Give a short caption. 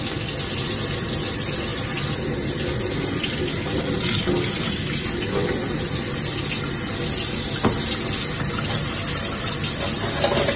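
Water from a tap running steadily into a stainless steel sink, with a few faint clicks along the way.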